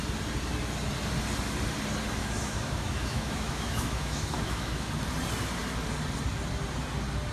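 Road traffic: a steady low rumble of passing cars.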